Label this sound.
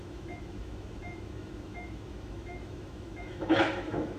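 patient monitor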